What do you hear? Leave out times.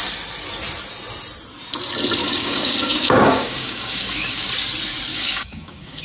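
Kitchen tap running into a sink while rice is rinsed in a stainless steel pot and the cloudy water poured off.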